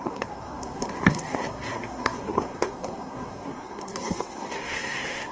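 A person chewing a mouthful of canned mackerel: soft, irregular little clicks and wet mouth sounds.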